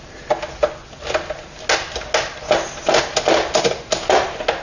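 Irregular run of sharp plastic clicks and taps from handling the upside-down Coleco Adam keyboard's plastic case, thickest in the middle.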